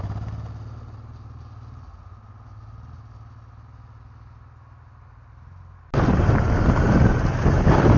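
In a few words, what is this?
motorcycle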